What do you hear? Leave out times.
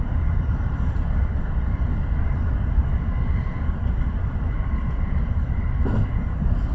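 Running noise of a JR Kyoto Line local electric train at speed, heard from inside behind the driver's cab: a steady low rumble of wheels on rail with a faint whine above it.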